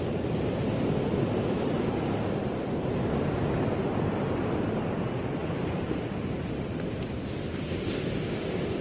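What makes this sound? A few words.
ocean surf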